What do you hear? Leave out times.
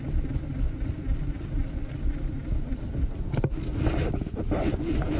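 Steady wind and water noise around a small fishing boat.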